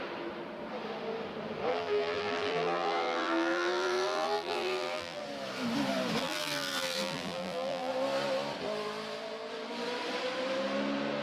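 Racing Judd V8 of a Mercedes 190 hillclimb car at high revs, its pitch climbing through the gears and dropping sharply between them. There is a short loud rush of noise about six and a half seconds in.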